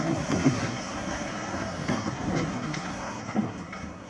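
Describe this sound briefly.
Small stones and gravel crunching and rattling as a toy backhoe loader's bucket scoops into a stone pile.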